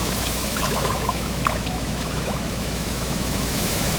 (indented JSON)
{
  "title": "workum, het zool: canal bank - the city, the country & me: canal bank, stormy weather",
  "date": "2015-06-13 17:59:00",
  "description": "stormy late afternoon, wind whistles through the rigging of ships\nthe city, the country & me: june 13, 2015",
  "latitude": "52.97",
  "longitude": "5.42",
  "timezone": "Europe/Amsterdam"
}